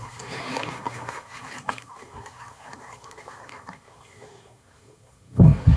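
Shaving brush whipping lather in a bowl: a faint soft scratching and crackling of foam. Near the end a single loud thump as the bowl is set down.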